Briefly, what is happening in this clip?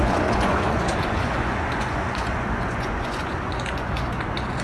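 A car passing by.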